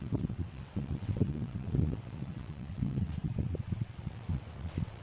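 Wind buffeting the microphone outdoors, an uneven low rumble that rises and falls in gusts.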